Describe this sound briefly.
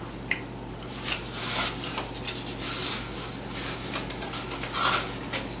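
Kitchen handling sounds: irregular light clicks, taps and rustles as refrigerated Danish dough rolls are taken from their opened tube and set on a metal cookie sheet, over a faint steady hum.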